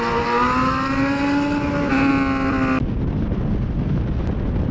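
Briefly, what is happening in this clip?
Motorcycle engine accelerating hard under the rider.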